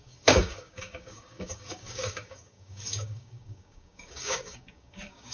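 A single knock about half a second in, then faint, intermittent rustling and rubbing as handfuls of fresh spinach leaves are packed into a blender jar.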